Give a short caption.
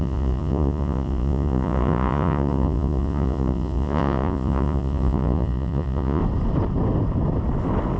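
Wind rushing over the microphone and a small Honda motorcycle engine running at steady road speed.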